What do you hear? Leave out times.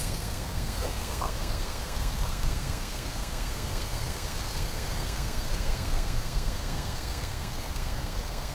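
Outdoor field ambience built in sections.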